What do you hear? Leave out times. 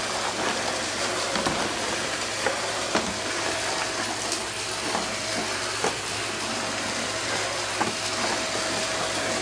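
Stick vacuum running over a hardwood floor, its floor head sucking up scattered debris with frequent crackling clicks and crunches as the bits rattle through. A steady whine from the vacuum comes and goes.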